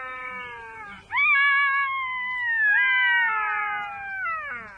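Black-backed jackals calling in chorus: long wailing cries, each opening with a quick upward yelp and then sliding slowly down in pitch, several voices overlapping, with fresh calls starting about a second in, near the middle and at the end.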